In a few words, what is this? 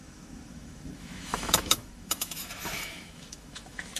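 handling objects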